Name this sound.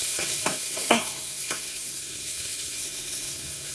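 frying food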